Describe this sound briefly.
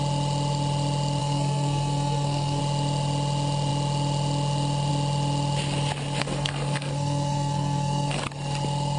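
Model helicopter motor and main rotor running steadily at close range.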